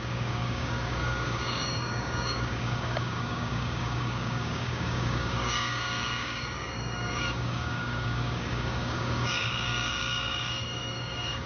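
Table saw with a dado blade stack running steadily, cutting into the end of an oak board in four separate passes as a tenon is formed, with the board turned between passes.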